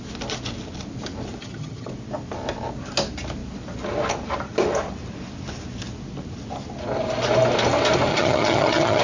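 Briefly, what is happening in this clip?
Singer HD6360M sewing machine sewing a straight stitch through four layers of 1680-denier nylon.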